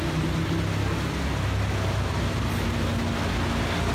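Steady low engine rumble with a faint hum of a few held tones, at an even level throughout.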